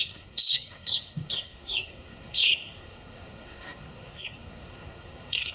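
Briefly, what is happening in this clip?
Baby chicks peeping: short, high, falling chirps coming in quick clusters, with a few sharp clicks among them.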